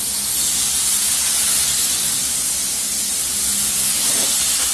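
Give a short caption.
Gravity-feed compressed-air spray gun hissing steadily as it sprays paint onto steel sheet.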